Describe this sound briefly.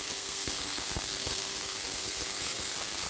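Tesla coil powered by two microwave oven transformers, fitted with an aluminium flat-bar primary coil, firing: its sparks discharge with a dense, rapid crackle over a steady buzz.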